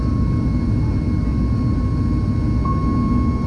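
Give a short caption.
Boeing 737 MAX cabin noise in the climb after takeoff: steady jet-engine and airflow noise from the CFM LEAP-1B engines, heard from a window seat by the wing.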